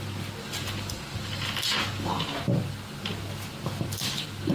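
Small kitchen knife cutting and paring a raw quince in the hand: four or so sharp, crisp cuts and scrapes over a low steady hum.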